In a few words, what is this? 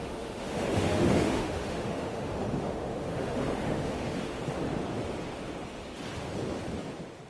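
sea waves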